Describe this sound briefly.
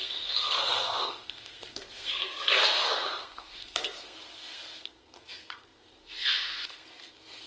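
Hands squeezing and crumbling wet charcoal clumps in a bowl of water.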